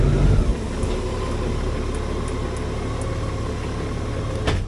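Honda Gold Wing flat-six engine running, louder for the first moment and then settling into a steady idle, before it is switched off near the end.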